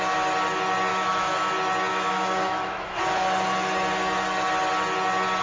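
Jokerit's 2016-17 ice hockey goal horn sounding a loud, steady, low blast after a goal. It breaks off briefly about three seconds in, then a second long blast begins.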